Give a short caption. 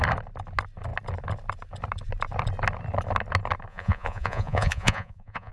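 Footsteps on dirt and grass with wind rumbling on the microphone.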